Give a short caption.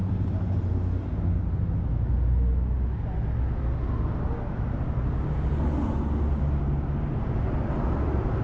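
City street ambience dominated by road traffic.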